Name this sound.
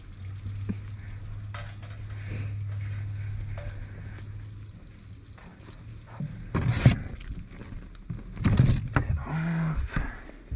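running water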